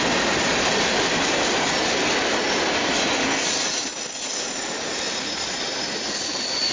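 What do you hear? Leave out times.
Loaded freight cars of a long train rolling past close by: steel wheels rumbling and clattering on the rails in a steady, loud stream.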